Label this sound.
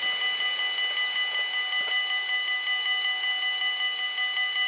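level crossing bell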